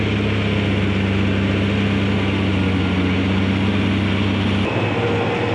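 Caterpillar 14H motor grader's diesel engine running at a steady, even pitch while its blade cuts the soil. About four and a half seconds in, the engine hum gives way to a different machine's steady drone.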